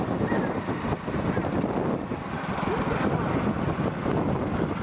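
Wind buffeting the microphone over a vehicle running at speed, a dense and wavering rush.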